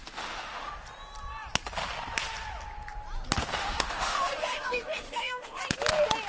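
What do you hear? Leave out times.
Scattered black-powder rifle fire from a reenactment skirmish line: many irregular single shots, some sharp and close, others farther off, with shouted voices in between.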